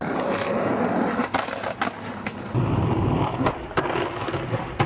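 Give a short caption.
Skateboard wheels rolling on pavement and concrete, with sharp clacks and smacks of the board hitting the ground.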